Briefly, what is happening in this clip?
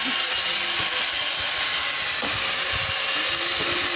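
Handheld electric angle grinder running continuously and cutting, its motor pitch wavering as the load changes.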